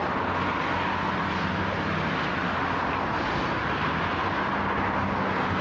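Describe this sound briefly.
High-reach demolition excavator working on a brick building: its diesel engine runs steadily under load while the attachment on the long arm breaks into the walls, with crunching masonry and a few sharp knocks.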